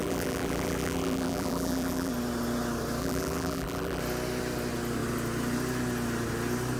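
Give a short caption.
8.5 hp Briggs & Stratton pressure-washer engine running steadily at working speed on a 20-inch side-discharge push mower deck while mowing grass. Its pitch wavers slightly up and down as the blade takes the grass.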